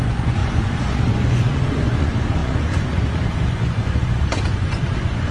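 Motorcycle and scooter engines running in street traffic, a steady low rumble, with one sharp click about two-thirds of the way through.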